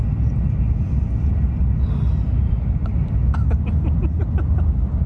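Steady low rumble of a Shinkansen bullet train running, heard from inside the passenger cabin.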